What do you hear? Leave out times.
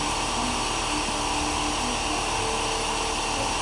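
Steady mechanical drone with several constant hum tones, unchanging throughout.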